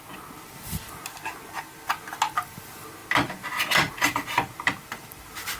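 Scattered light clicks and taps, a dozen or so at irregular intervals, as a smart meter is handled and fitted onto the DIN rail of a distribution board.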